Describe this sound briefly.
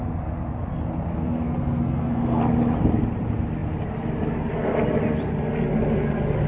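Steady engine drone with a low hum that slowly shifts in pitch, over a rushing outdoor noise.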